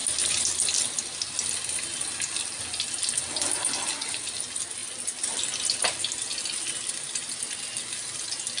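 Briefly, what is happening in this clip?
Wonton-wrapped banana rolls sizzling in a shallow layer of oil in a frying pan, a steady hiss with small crackles and pops.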